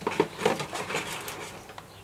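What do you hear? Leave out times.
Clear plastic packaging being handled: light clicks and crinkles of the plastic case in a few short clusters.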